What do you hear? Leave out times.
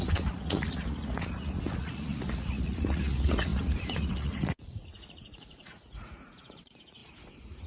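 Wind rumbling on a phone microphone outdoors in falling snow, with crunching footsteps in fresh snow heard as irregular short clicks.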